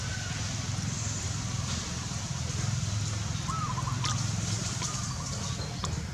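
A steady low rumble, with a few short chirps from birds about three and a half and four and a half seconds in.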